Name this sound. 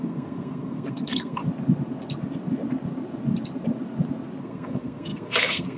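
desk noises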